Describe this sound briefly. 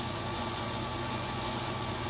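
Chinese mini lathe running with a steady motor whine while a round carbide insert profile tool cuts grooves into a spinning brass bar.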